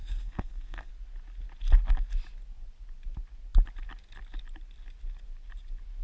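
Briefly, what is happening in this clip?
Hiking boots crunching and scraping over loose rock and scree.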